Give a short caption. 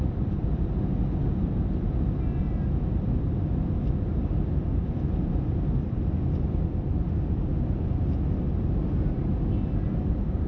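Steady low rumble of an airliner's engines and rushing air as heard inside the cabin, holding an even level throughout.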